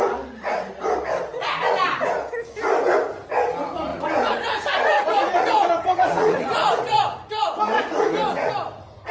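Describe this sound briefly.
Several voices talking over each other while a dog barks repeatedly.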